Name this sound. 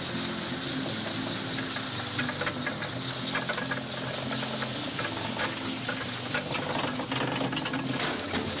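stone crusher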